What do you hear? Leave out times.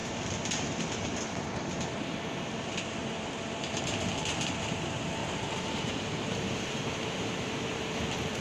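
GRIMME potato conveyor running steadily: a constant mechanical rattle with a faint steady hum. Scattered clatters as potatoes and soil tumble along the belts.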